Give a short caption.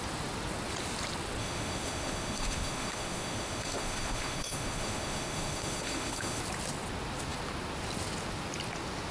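Steady wash of wind and small waves lapping at a lake shore.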